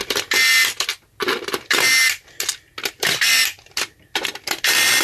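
Sumake electric torque screwdriver on its high-speed setting running screws into a plastic case: four short bursts of motor whine, one per screw, with sharp clicks as the clutch shuts off the power each time a screw reaches its set torque.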